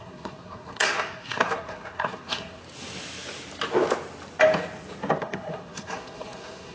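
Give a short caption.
Hard plastic cover in a car's engine bay being pulled and pried at by hand: scattered clicks and knocks of plastic against plastic and metal.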